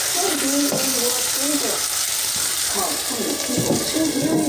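Shredded cabbage sizzling and frying in a hot cast-iron skillet, with one sharp clink about half a second in. The sizzle turns duller near the end as a glass lid is set on the pan.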